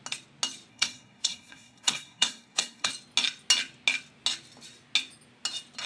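Metal spoon scraping and clinking against a kadai while stirring split urad dal in hot oil, in regular strokes about three a second.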